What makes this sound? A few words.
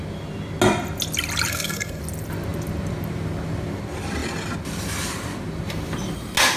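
gas stove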